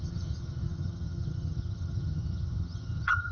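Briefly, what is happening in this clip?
Chinese francolin calling loudly.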